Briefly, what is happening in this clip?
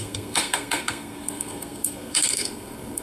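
Small metallic clicks and taps of steel tweezers working pins out of a lock cylinder and setting the small brass pins down on a wooden tray. They come irregularly, some in quick clusters.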